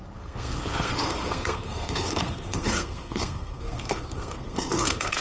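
Metal spoon scraping and clinking against a steel kadhai while stirring masala as it roasts. There is a string of irregular clinks from about one and a half seconds in, coming faster and loudest near the end.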